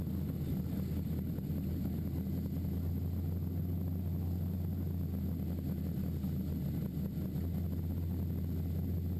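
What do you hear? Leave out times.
Drift car engines: a steady idle.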